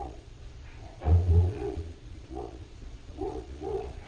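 Neighbour's dogs barking repeatedly: a string of short barks about every half second, with a louder burst about one and a half seconds in.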